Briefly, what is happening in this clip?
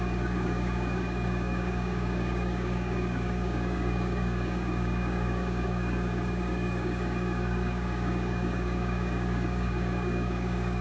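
Aquarium equipment running with a steady, even hum.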